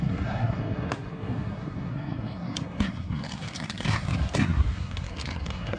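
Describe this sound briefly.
Aerial firework shells bursting overhead in a long run of sharp bangs.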